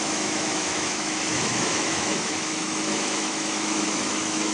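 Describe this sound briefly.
Plastic crusher (granulator) driven by a 37 kW electric motor, running and cutting up a roll of plastic sheet fed into its hopper.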